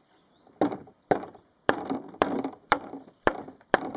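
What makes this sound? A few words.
pole pounding wood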